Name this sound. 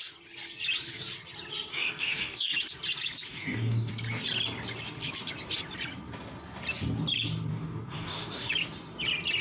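budgie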